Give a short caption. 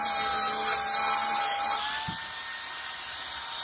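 Handheld angle grinder with an abrasive disc sanding down body filler on a car door panel: a steady motor whine under a loud grinding rasp.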